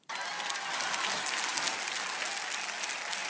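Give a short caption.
A large congregation applauding.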